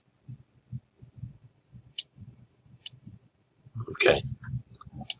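A few faint, sharp computer-mouse clicks, spaced a second or more apart, with a brief soft noise about four seconds in.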